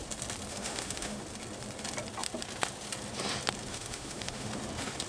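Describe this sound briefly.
Small open wood fire crackling steadily, with scattered sharp pops.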